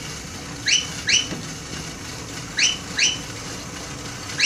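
LEGO WeDo drumming monkey model running: short whistle-like chirps come in pairs, one pair about every two seconds, three pairs in all, over a faint steady noise.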